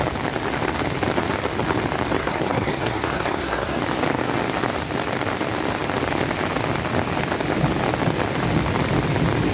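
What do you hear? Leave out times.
Steady roar of a muddy mountain stream in flood, rushing and tumbling over large boulders, mixed with the hiss of falling rain.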